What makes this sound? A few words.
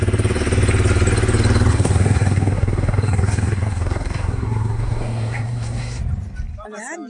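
engine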